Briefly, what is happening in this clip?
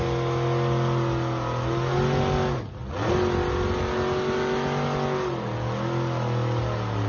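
Truck engines running hard and revving under load as trucks pull against each other in a tug of war. The pitch rises and falls.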